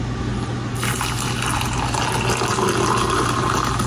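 Brewed coffee poured from a stainless steel French press into a mug. The pour starts about a second in and slowly grows louder as the mug fills.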